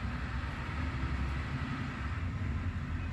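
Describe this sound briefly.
Mercedes-Benz OM936LA six-cylinder diesel of an O500U city bus, with a Voith DIWA.6 automatic gearbox, heard from inside the cabin as the bus drives along.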